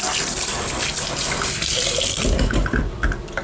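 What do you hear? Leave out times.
Water running from a pull-down kitchen faucet into a stainless steel sink.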